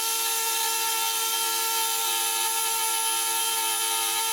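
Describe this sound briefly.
A few light clicks.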